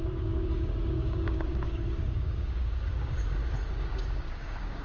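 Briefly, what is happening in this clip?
Riding noise from an Apollo Explore electric scooter: heavy wind rumble on the handlebar-mounted camera and a steady motor whine.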